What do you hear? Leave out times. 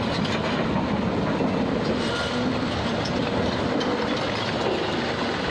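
Hyundai HX 360L mining excavator's diesel engine running steadily under load while its bucket scoops broken stone.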